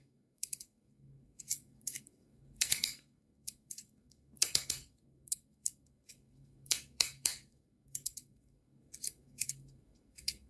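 Magnetic haptic fidget slider (Rapt v2 with an Ultem body) being slid back and forth in the hand: its plates snap between the medium-strength magnet positions with sharp clicks. The clicks come irregularly, about one every half second to a second, some in quick pairs.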